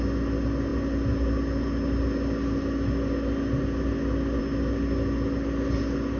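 Steady room background: an even hum with a faint hiss and no distinct event.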